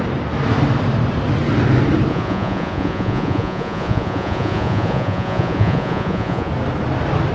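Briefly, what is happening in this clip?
JF-17 Thunder fighter's single Klimov RD-93 turbofan running at full afterburner on its takeoff run.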